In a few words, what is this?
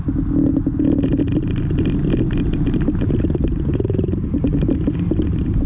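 scooter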